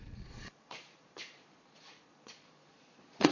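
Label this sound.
cardboard box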